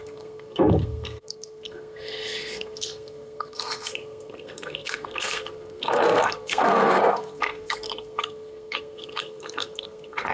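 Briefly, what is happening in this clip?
Close-miked chewing and lip-smacking of a person eating spoonfuls of vegetable biryani.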